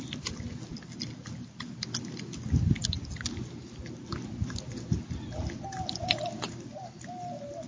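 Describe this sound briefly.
Small dog chewing and licking up soft pieces of hot dog: faint, scattered wet smacks and clicks of its mouth.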